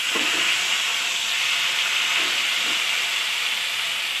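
Spice-stuffed tomatoes sizzling in hot oil in a kadhai with a fenugreek-seed tempering: a steady, loud hiss.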